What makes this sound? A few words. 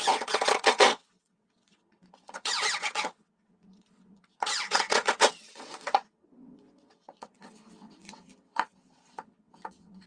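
power tool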